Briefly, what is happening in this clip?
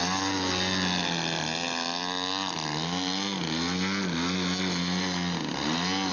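Large-scale RC aerobatic airplane's engine and propeller running hard while the plane hovers and manoeuvres low, the throttle and tone swinging up and down continuously.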